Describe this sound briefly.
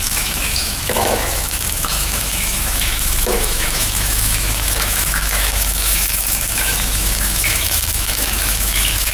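Steady sizzle of food frying on a hot griddle, with scattered light clicks of metal tongs working on the ribbed griddle.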